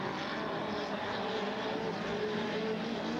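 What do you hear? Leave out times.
Several off-road race car engines running together on a dirt track, their pitch rising and falling as the cars accelerate and back off through the turns.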